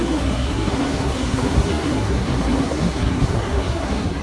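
Steady city street noise: a low traffic rumble with wind buffeting the microphone, broken by a brief dropout near the end.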